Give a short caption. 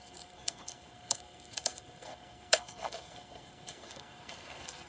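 Scissors snipping through painted fabric: short crisp cuts in irregular runs with pauses between them.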